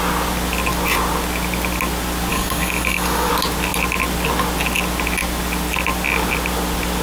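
Fly-tying scissors snipping EP brush fibres at the hook eye: a handful of faint, sharp snips spread over a few seconds.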